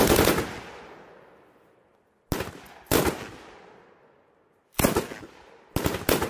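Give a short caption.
M240B 7.62 mm machine guns firing short bursts of a few rounds each, again and again with brief pauses between, each burst trailing off in an echo.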